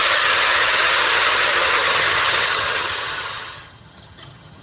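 Jaggery water poured through a strainer into a wok of jujubes in hot mustard oil, sizzling loudly as it hits the oil. The sizzle fades away about four seconds in as the syrup cools the oil.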